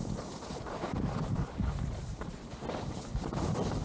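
Skis sliding and scraping over groomed snow, with irregular short knocks and clatter, and wind rumbling on the microphone.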